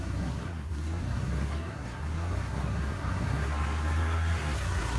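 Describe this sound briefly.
A quad ATV's engine running as it climbs a steep dirt trail under load, its revs rising and falling and getting louder as it comes up the hill.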